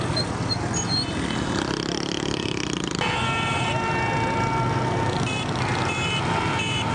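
Motorbike engines running in a dense crowd of motorbikes and vehicles. A vehicle horn starts about two and a half seconds in and is held, then gives a rapid series of short honks near the end.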